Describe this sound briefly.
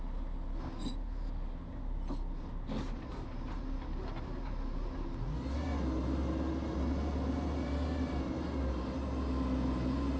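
Kenworth C500 bed truck's Cummins ISX diesel engine running steadily.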